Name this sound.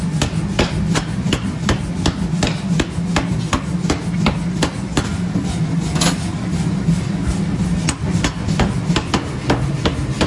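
power hammer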